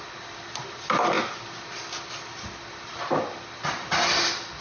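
Kitchen handling sounds: a sharp knock about a second in, like a container or dish set down on the counter, a softer knock later, then a rustling tear near the end as a banana is peeled, over a faint steady hum.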